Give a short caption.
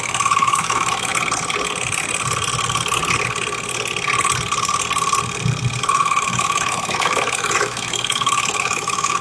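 Drill press running with its bit cutting a slot into a wooden airgun stock.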